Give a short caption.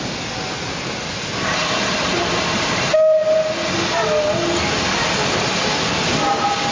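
Steam locomotive 52322, a Lancashire & Yorkshire Railway 0-6-0, and its carriages approaching through a tunnel, a steady rumble growing louder.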